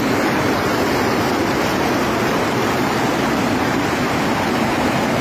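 The Panjkora River, a fast mountain river, rushing steadily; the sound starts suddenly just at the beginning.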